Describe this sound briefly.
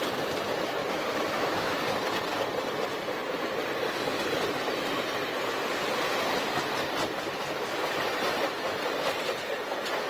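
Amtrak passenger cars rolling past close by, a loud rumble of wheels clacking over the rail joints.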